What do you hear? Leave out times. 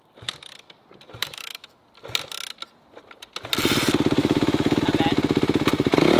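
Used dirt bike being kick-started: a few clattering knocks of the kickstarter.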